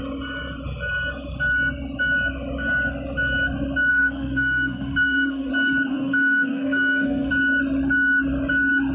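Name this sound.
roller compactor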